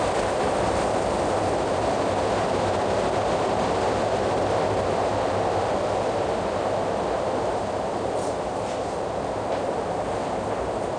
Wind medium to strong gusts in remote countryside (France)
Low mountain wind in secluded location in South of France at night, gusts of wind, almost no other noise, quite clean. A few drops of rain lightly audible.
Recorded with Tascam DR-40 internal microphones
mountain, windy, wind-howling, wind, howling, gusts